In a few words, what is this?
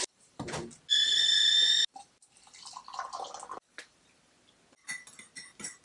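kettle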